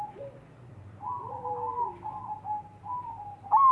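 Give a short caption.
Zebra dove (perkutut) cooing.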